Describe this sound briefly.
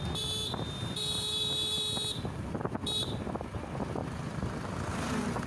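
Motorcycle running along a road with wind rushing over the microphone, and a vehicle horn honking.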